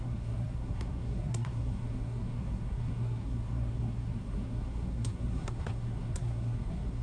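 A few scattered key presses on a computer keyboard, about eight sharp clicks spread unevenly and some in quick pairs, over a steady low hum.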